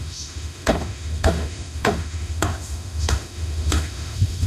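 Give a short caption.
A claw hammer striking a wooden post to drive it into the riverbank mud.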